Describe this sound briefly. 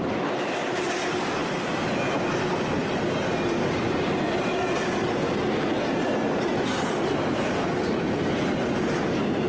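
Double-stack intermodal container well cars rolling past, a steady rumble of steel wheels on rail with clickety-clack over the rail joints.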